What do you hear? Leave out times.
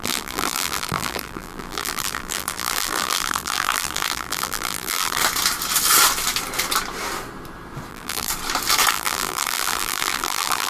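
Trading card pack wrappers crinkling and tearing as packs are opened by hand, with cards being handled. The crinkling comes in irregular clusters with short quiet gaps between.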